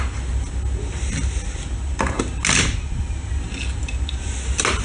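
Hands handling hard plastic toy race track parts and small die-cast toy cars on a wooden table: a loud plastic clack about two and a half seconds in, and a couple of lighter clicks near the end.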